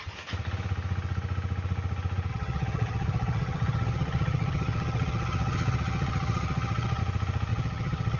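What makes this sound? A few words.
motorcycle engine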